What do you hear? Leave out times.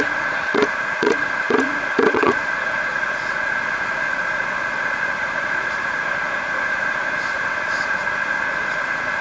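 Steady hiss with a fixed faint whine, the recording's own electrical noise.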